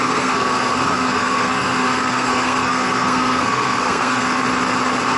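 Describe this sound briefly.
Mondial countertop blender running steadily, its motor and blades blending leaves, garlic and ginger with water into a liquid.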